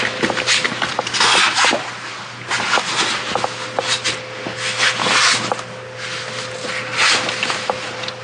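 Scattered rustling and light scratchy clicks of a chinchilla scampering about on a fabric playpen floor and against clothing, over a faint steady hum.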